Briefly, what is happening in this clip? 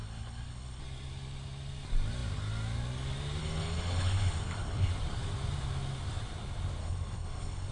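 Motorcycle engine heard from the rider's position, rising in pitch as it speeds up several times, over a steady low rumble of engine and wind.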